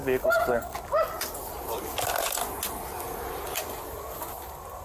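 Police dog barking twice in the first second or so, followed by a brief rattling clatter and a few sharp clicks.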